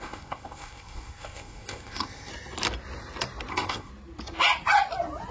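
Wire-mesh chicken coop door and its metal latch rattling and clicking as it is handled, with two louder rattles near the end.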